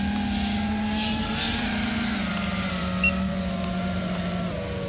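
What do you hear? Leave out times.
FPV freestyle quadcopter's brushless motors and propellers whining over a low rush of air, the pitch following the throttle.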